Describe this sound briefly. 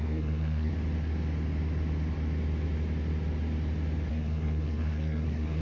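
Light high-wing aircraft's engine and propeller droning steadily at cruise, heard from inside the cabin.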